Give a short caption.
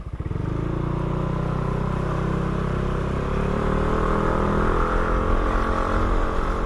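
Motorcycle engine running while under way.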